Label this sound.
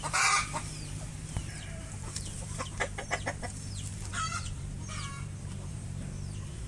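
chicken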